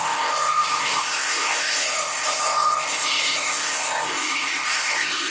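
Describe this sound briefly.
Chicago Electric oscillating multi-tool fitted with a carbide tile and masonry blade, running steadily and grinding old mortar off the face of an antique floor tile: a constant buzz at one pitch over gritty scraping.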